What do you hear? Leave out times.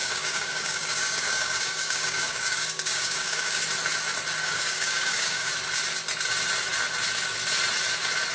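Electric arc welding on a steel frame.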